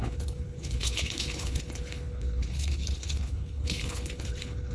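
Crisp deep-fried dough pastry being torn apart by hand: the crust crackles and tears in a run of small irregular crunches.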